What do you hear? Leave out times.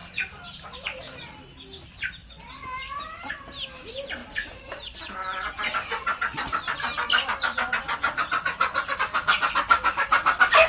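Chickens clucking and calling in many short, quick notes as they forage.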